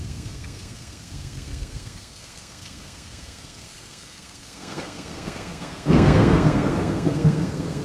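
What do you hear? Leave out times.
Steady jungle rain with thunder rumbling several times.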